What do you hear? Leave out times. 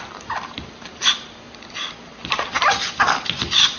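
Small white dog making a quick run of short, sharp yaps and yelps, a few with a short rising-and-falling whine.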